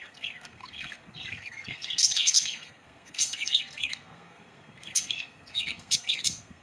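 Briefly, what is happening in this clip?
Blue budgerigar chirping and chattering in quick runs of short, high calls with brief pauses between runs.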